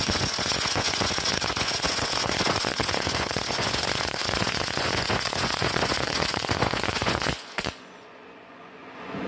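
MIG welding arc from a MultiPro MIG-MAG 350N inverter welder running a bead on steel plate: a steady, dense crackle. It stops about seven and a half seconds in with a brief pop as the arc is broken.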